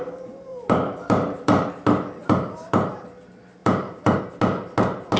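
Hammer blows on a steel rod held against a front disc brake caliper's piston, driving the piston down into the caliper bore. About twelve sharp metal strikes, each with a short ring, come in two quick runs with a pause about two and a half seconds in.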